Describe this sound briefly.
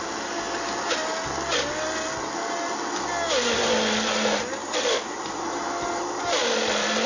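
Countertop blender motor running under heavy load, churning frozen peaches into a thick ice-cream purée. Its pitch drops and recovers several times as the stiff frozen mixture bogs the blades down, with a few sharp knocks along the way.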